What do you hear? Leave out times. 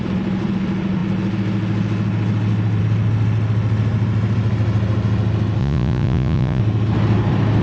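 Freight cars rolling past on jointed track.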